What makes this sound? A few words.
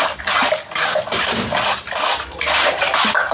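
spatula stirring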